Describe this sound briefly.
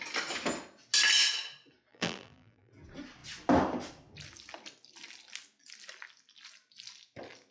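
A few separate taps.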